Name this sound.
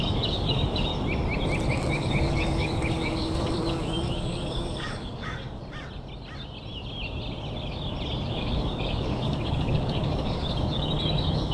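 bird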